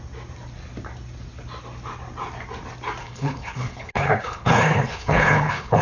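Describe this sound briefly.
Two dogs play-fighting.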